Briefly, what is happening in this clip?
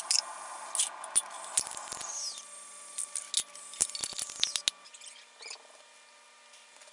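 Sped-up time-lapse audio of a 12-volt linear actuator can crusher: the actuator motor running as a steady high hum, with rapid clicks, crunches and squeaks of aluminium soda cans being loaded and crushed.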